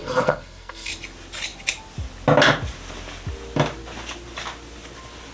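Cotton fabric scraps and a pair of scissors being handled on a wooden tabletop: a few short rustles and clacks, the loudest about two seconds in.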